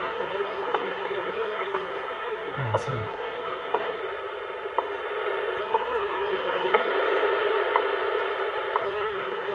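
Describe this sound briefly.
Shortwave radio reception of the WWV time-signal station: a steady hiss of static, narrow like a radio speaker.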